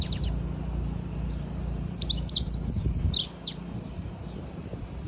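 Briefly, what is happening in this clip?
European goldfinch singing in four bursts of quick, high twittering notes, with short pauses between them.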